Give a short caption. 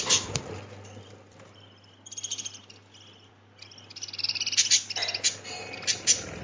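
Budgerigars chirping at the nest, in short bursts broken by a few longer runs of rapid chirps, over a faint steady low hum.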